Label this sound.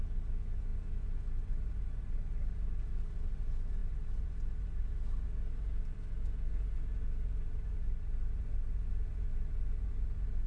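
car engine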